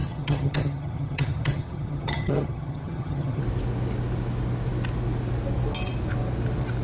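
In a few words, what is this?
pin punch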